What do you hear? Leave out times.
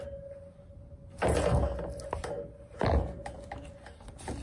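Irregular clinks, knocks and rattles from a kitten playing with a feather wand toy.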